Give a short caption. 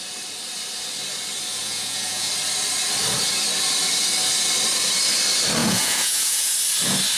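BR Standard class 4MT 2-6-4 tank steam locomotive starting away from a stand. Steam hisses from the cylinders.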